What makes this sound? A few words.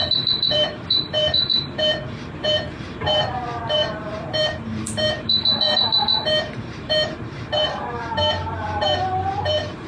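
patient monitor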